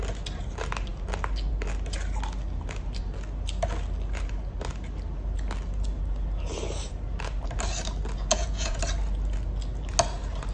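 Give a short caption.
Close-up eating sounds: a person chewing and crunching food, with many small sharp clicks and taps of a metal spoon against a metal pan, over a steady low hum.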